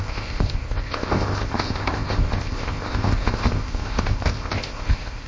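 Mountain bike descending a natural dirt singletrack: wind buffeting the helmet camera's microphone, tyres rolling over dirt and rock, and frequent knocks and rattles from the bike over bumps.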